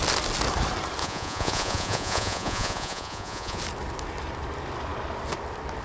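Wind and blowing snow rushing on the microphone in a blizzard, with sharp crackling clicks. About four seconds in it drops to a duller, softer rush with occasional clicks.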